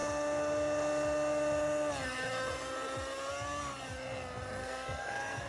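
Align T-Rex 600N nitro RC helicopter's glow engine and rotors running at a high, steady pitch. The note drops suddenly a little over one and a half seconds in, then wavers up and down as the helicopter flies off.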